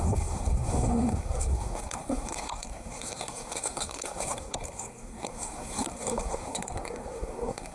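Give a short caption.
Flies buzzing close around the microphone, the buzz wavering in pitch as they move.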